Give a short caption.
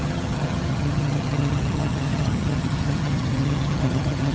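1938 Co-op No. 3 tractor's engine running steadily at low speed as the tractor is driven off the trailer ramps and across the grass.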